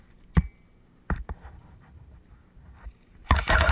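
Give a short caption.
JG AKS-74U airsoft electric gun firing on full auto.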